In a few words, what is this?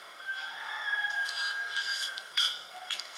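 rooster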